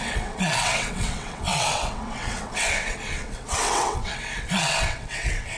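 A man breathing hard from exertion during a bodyweight workout, a short voiced gasping outbreath about once a second, each with a brief falling pitch.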